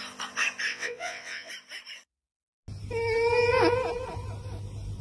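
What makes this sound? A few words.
laughter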